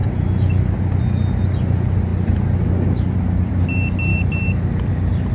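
KingKong Fly Egg 130 quadcopter's brushless motors sounding their ESC power-up beeps: two short beeps in the first second and a half, then three quick, even beeps about four seconds in. A steady low hum runs underneath.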